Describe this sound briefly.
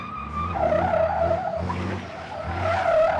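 1100 bhp racing semi-truck's diesel engine revving up and down again and again as it drifts.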